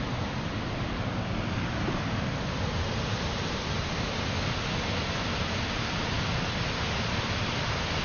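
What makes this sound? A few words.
waterfall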